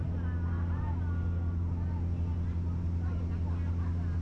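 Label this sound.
boat engine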